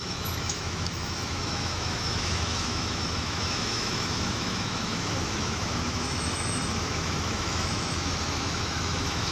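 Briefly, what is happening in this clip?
Road traffic: cars and trucks running in the street over a steady low engine hum.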